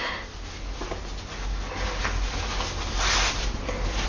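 Cloth rustling as a fabric scarf is handled and tied around a neck. The rustle swells near the start and again about three seconds in, over a low steady hum.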